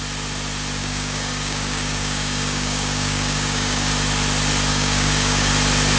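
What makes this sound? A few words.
hiss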